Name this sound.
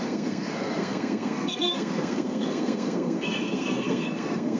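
motorcycle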